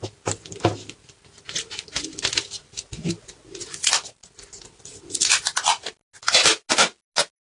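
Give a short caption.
Clear cellophane tape and paper being handled and pressed down: quiet scattered rustles and crackles.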